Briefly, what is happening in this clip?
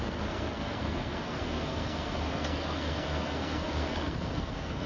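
Diesel railcar train with its engine running: a steady low throbbing rumble.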